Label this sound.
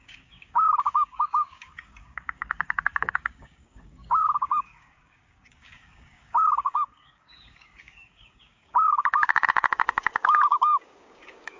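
zebra dove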